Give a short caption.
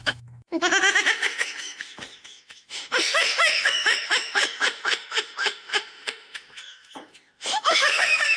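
A person laughing hard in quick bursts.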